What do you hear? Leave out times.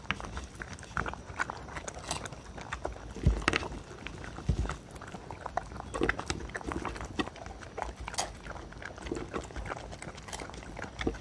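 Two dogs eating together from one wooden bowl, lapping pet milk and crunching cereal rings, heard as a continuous run of irregular wet laps, crunches and clicks.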